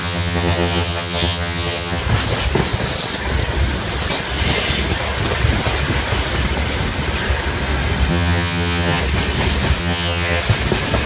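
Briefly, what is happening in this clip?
Freight train of open gondola wagons rolling past close by: a steady rumble and hiss of steel wheels on the rails, with occasional sharp knocks from the wheels passing rail joints.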